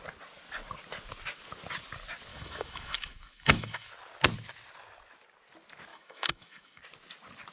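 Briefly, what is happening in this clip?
Hunting dog panting as it works through dry grass, with steady rustling.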